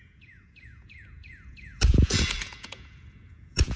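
Bolt-action .22 LR rimfire rifle (custom Vudoo) firing twice, about two seconds apart, each shot a sharp crack that dies away quickly. Before the first shot a bird calls a quick run of six or seven descending chirps.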